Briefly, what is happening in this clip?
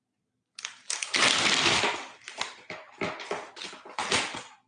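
Plastic crinkling and clicking as dialysis needles and their tubing are handled close to the microphone.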